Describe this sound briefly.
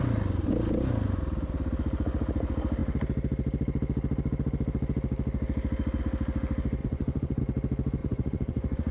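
Single-cylinder dual-sport motorcycle engine ridden off-road.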